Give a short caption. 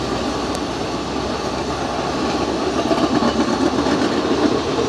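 Indian Railways WAG-9 electric locomotive and its rake of passenger coaches passing close at speed, wheels running on the track.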